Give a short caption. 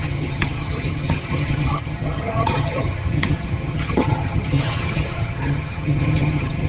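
Tennis rally in doubles.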